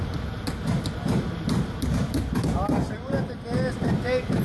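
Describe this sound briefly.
Steady hum of an idling engine running throughout.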